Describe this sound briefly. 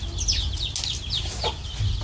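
A shovel scraping and turning a pile of soil mixed with straw on a tarp, in repeated short scrapes and knocks, with chickens clucking now and then in the background.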